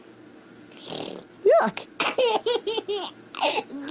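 A toddler's belly laughter: a run of short, high-pitched bursts lasting about a second and a half, starting about halfway through.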